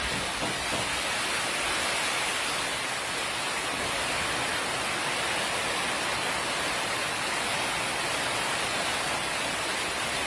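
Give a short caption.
Heavy rain pouring down in a steady, dense hiss.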